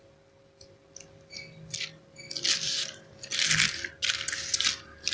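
Thin polythene sheet crinkling as it is gripped and shifted on the counter, in four short rustling bursts in the second half.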